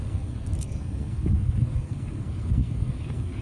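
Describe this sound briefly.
A cast net being handled on grass as fish are picked from it: low rustling and bumping.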